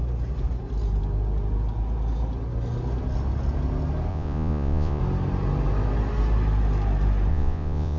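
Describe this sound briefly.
Trabant 601's two-cylinder two-stroke engine heard from inside the cabin while driving, with road noise underneath.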